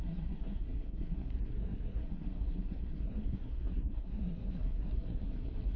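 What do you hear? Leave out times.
Norfolk Southern freight train of loaded hopper cars rolling steadily through a grade crossing: a constant deep rumble of wheels on rail.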